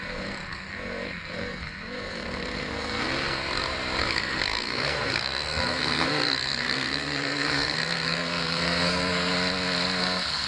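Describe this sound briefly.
Motocross bike engine heard close up on board, revving up in repeated rising sweeps through the gears.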